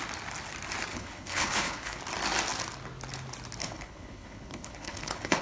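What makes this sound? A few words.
plastic sheet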